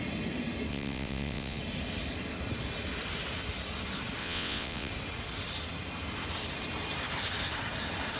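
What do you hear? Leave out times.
The SL Gunma train, a steam locomotive with brown passenger coaches and a blue electric locomotive in the consist, approaching and passing with a growing rumble and wheels clattering over the rails.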